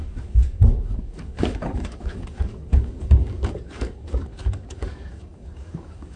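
Irregular footsteps and soft thumps, with light clicks, as a person walks along with a dog pressed against their hand.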